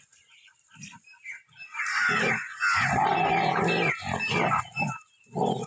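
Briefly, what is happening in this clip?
Dogs growling in repeated short bursts as they tug and wrestle over a cloth, a Rottweiler and a German shepherd pulling on either end.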